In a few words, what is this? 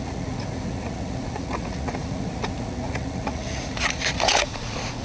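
Lego bricks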